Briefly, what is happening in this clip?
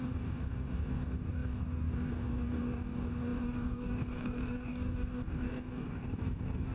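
2002 Suzuki GSX-R 600's inline-four engine running under way with wind rumble on the microphone.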